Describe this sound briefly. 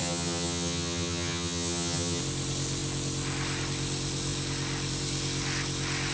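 Airbrush spraying thinned flat black paint to pre-shade the panel lines.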